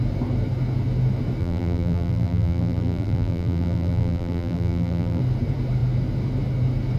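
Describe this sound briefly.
Steady low hum with a rumbling undertone, even throughout, with faint steady higher tones above it.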